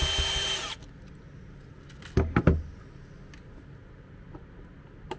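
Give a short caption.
Cordless drill-driver backing out housing screws.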